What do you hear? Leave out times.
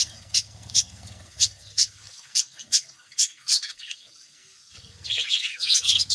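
Budgerigars chattering in loud bursts of rapid, high chirping, with short quieter pauses between bursts.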